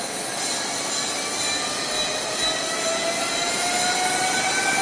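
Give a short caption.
Newag Impuls 45WE electric multiple unit pulling away and accelerating, its electric drive whine rising steadily in pitch over the rolling noise.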